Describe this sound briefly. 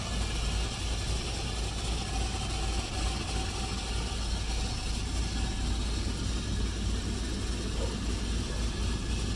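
Turbocharged car engine running steadily, with the tinny, rattly noise that led its owner to find shiny copper-coloured metal in the oil filter. He fears internal damage.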